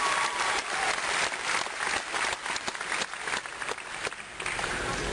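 Crowd applauding with many hands clapping, thinning out near the end.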